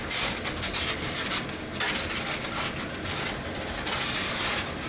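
Hands handling and lifting foam-board model fuselage sections: soft rubbing and scuffing of the foam, with brief louder scuffs shortly after the start, about two seconds in, and near the end.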